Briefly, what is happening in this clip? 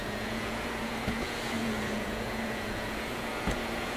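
Shark upright vacuum cleaner running steadily on a carpet mat, its motor hum wavering up and down in pitch as it is pushed back and forth. A few sharp clicks come through.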